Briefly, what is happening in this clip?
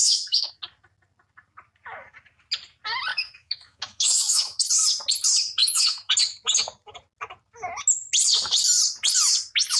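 Infant macaque crying in shrill, high-pitched distress squeals, coming in runs of short calls with quiet pauses between.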